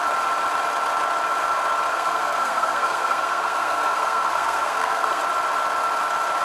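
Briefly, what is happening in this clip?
Milling machine running steadily with a high, even whine as a small end mill takes a light cleanup cut along the side of a cast eccentric strap.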